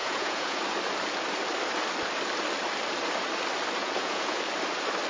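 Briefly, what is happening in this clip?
Several waterfalls pouring down a rock face into a pool: a steady, even rush of falling water, mostly hiss with little deep rumble.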